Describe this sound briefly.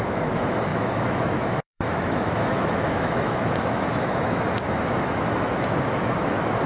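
Steady city traffic noise, an even rumble with no distinct events.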